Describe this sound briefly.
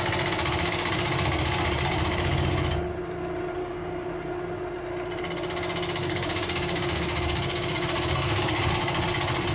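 A wood lathe runs with a steady motor hum while a bowl gouge cuts across the face of a spinning spalted-log blank, flattening it. The rough cutting noise comes and goes as the tool moves.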